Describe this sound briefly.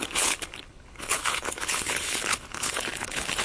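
Brown kraft-paper mailer envelope being torn open and crinkled by hand: irregular papery tearing and rustling as the contents are worked out.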